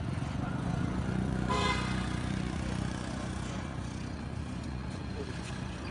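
A vehicle engine running steadily with a low hum. About one and a half seconds in, a short, steady high tone sounds once.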